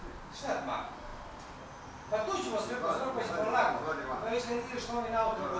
Višnjan, Croatia - walk at the top of the village